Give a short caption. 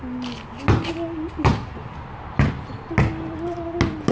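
Basketball bouncing on a concrete driveway.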